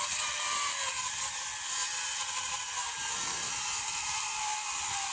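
Zip-line trolley pulleys running along the steel cable at speed: a steady whirring whine over a loud rushing hiss.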